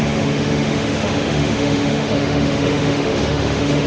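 Coaches of an Indian Railways Duronto Express passing close by along a platform as the train arrives: a steady, loud rolling noise of wheels on rails, with a steady low hum underneath.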